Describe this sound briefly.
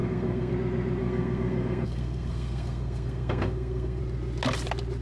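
Pickup truck engine idling steadily.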